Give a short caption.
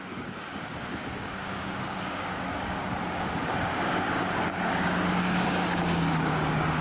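A Ford box ambulance driving past.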